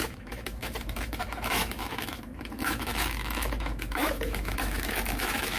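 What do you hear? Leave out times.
Hands rubbing and pressing inflated latex modelling balloons, giving irregular short scratchy, crinkling rubs as eye stickers are pressed onto the balloon dog's face.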